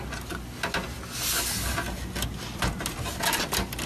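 Light clicks and taps of a PCIe adapter card and its metal bracket being handled and lined up with a slot inside a metal computer case. A soft rustle comes about one and a half seconds in.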